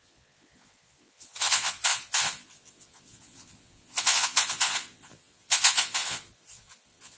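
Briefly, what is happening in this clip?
Plastic twisty puzzle cube turned by hand: short bursts of clicking and rattling as its layers are twisted, about a dozen turns with pauses between them.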